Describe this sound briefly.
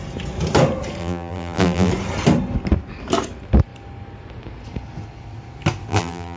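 Metal cake pan clanking and scraping against an oven's wire rack as it is pulled out with an oven mitt.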